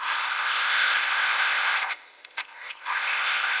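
Sewing machine running, stitching fabric pieces together in two runs: about two seconds, a short stop with a few light clicks, then about another second.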